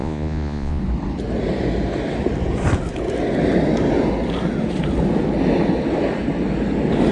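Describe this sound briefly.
Water rushing over a river dam spillway, mixed with wind buffeting the microphone.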